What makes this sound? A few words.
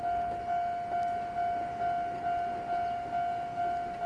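crossing bell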